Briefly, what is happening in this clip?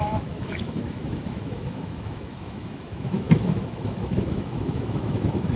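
Low wind rumble on the microphone.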